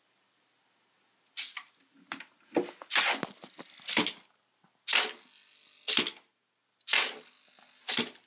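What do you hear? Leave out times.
The quadruped robot's small hobby servos move its legs in short, jerky steps.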